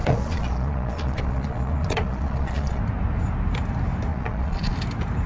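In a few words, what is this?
floor jack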